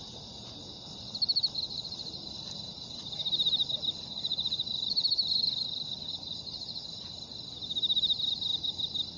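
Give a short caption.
Summer-night insect chorus in grass: a steady high-pitched shrill from many insects.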